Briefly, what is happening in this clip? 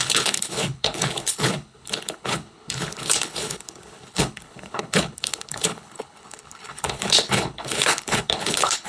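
Cloudy slime full of fishbowl beads squeezed, poked and pressed by hand, giving irregular clusters of crackling bubble pops.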